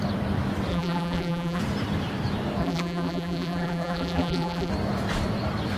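Steady outdoor city ambience: a low hum of distant traffic with faint bird chirps over it.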